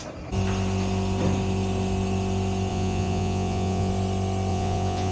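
A steady mechanical hum made of several fixed tones, cutting in abruptly about half a second in.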